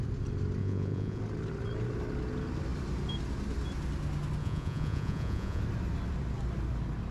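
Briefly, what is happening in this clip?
Motor vehicle engines running close by in slow road traffic, the low engine note rising and falling.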